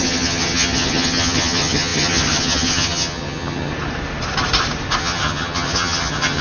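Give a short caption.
Felt-tip marker rubbing back and forth on paper while coloring in.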